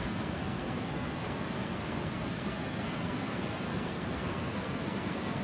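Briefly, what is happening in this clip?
Large post-typhoon surf breaking on the beach, a steady, unbroken wash of noise from the waves and whitewater.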